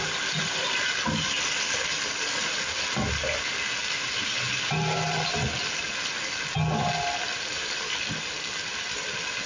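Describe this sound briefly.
Diced carrots, bell peppers and onion sizzling in hot oil in a pan, with a steady frying hiss.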